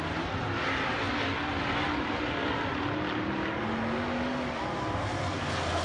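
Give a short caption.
A pack of dirt-track modified race cars lapping at racing speed, several engines running at once and overlapping, their pitch rising and falling as the cars go around the oval.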